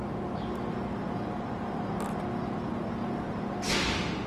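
Steady low background hum with a few faint clicks from handling parts, and a brief hiss falling in pitch about three and a half seconds in.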